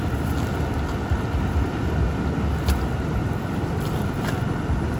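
Steady low rumble of wind on the microphone, with a few faint clinks as the cast net's chain sinker line is handled on a woven tarp.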